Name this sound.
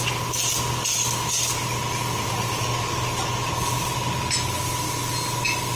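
machine hum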